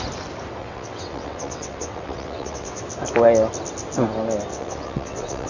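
Insects chirping in quick, faint, high-pitched pulses, with a short pitched vocal sound about three seconds in and a weaker one a second later.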